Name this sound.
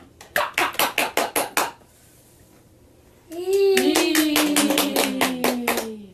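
hand clapping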